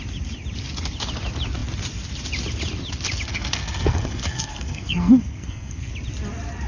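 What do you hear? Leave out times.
A small flock of hens and young chickens calling softly now and then as they forage, with faint rustling in dry leaf litter.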